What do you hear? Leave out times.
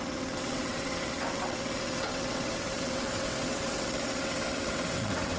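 Industrial machinery running: a steady motor hum with a few light clicks.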